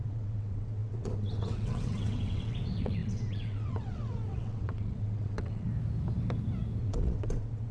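A room door opening with a few faint high squeaks, light scattered clicks of steps on a hard floor, then the door shutting with two thumps about seven seconds in, over a steady low hum.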